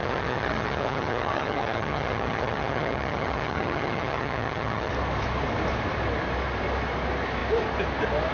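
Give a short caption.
Heavy diesel engine running steadily with a low throb, with indistinct voices over it.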